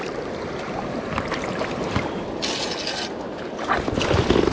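Shallow river current rushing and splashing around a wading angler's legs, with the water sloshing as he moves.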